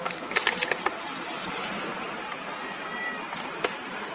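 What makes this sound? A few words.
dry leaves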